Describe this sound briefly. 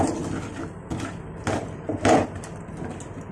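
Metal spatula scraping and clinking against a metal pan as chunks of fried chicken coated in spice powder are stirred. The strokes come irregularly, several sharp ones spread through the stirring.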